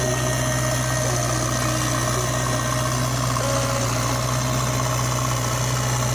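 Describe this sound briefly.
A steady, low engine-like drone, even in pitch and loudness throughout.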